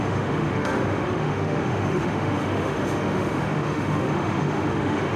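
Steady rushing hum of a commercial kitchen's ventilation fan, with one light click about half a second in.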